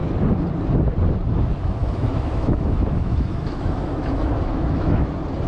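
Wind buffeting the microphone of a camera carried by a moving rider: a steady rushing rumble with a faint steady hum underneath.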